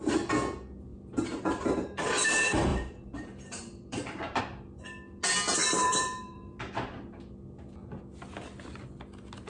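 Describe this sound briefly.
A glass mixing bowl and a metal utensil clinking and knocking as a thick wet mould-making mix is stirred.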